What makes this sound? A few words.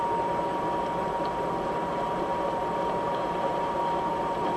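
background noise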